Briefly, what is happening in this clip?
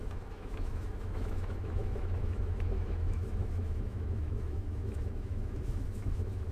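Jeep Wrangler TJ with a 4.0-litre straight-six driving along a trail: a steady low engine drone with a few sharp knocks and rattles from the rough ground.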